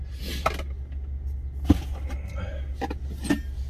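A few short clicks and knocks as a stainless steel bowl and a plastic lidded food container are handled, over a steady low hum.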